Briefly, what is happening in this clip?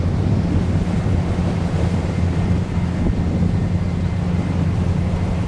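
Airbus A319 twin-engine jet airliner at takeoff power through its takeoff roll and climb-out: a steady jet roar with a low drone underneath and a few brief swells. Wind buffets the microphone.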